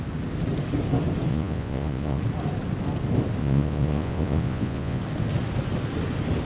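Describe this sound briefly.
Thunder rumbling almost without a break.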